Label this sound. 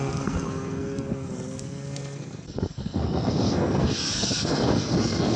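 snowmobile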